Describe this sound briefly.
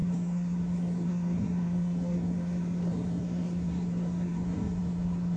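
A steady low mechanical hum that holds constant throughout.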